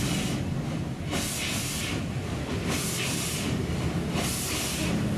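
Cape-gauge steam locomotive working a train, its exhaust giving slow, long hissing chuffs about one every second and a half over a low running rumble.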